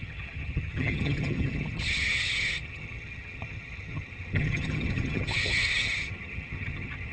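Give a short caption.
Underwater breathing through a diving regulator.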